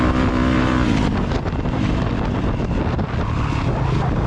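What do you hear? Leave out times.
Yamaha dirt bike engine running under way, its pitch rising and falling several times as the throttle is worked.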